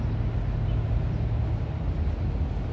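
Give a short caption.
Steady low engine drone, a constant hum under an even outdoor background noise.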